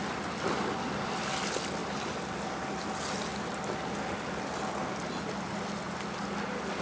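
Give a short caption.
Large lake freighter passing close by: its engines make a steady low hum, over the rush of water along the hull and wind on the microphone.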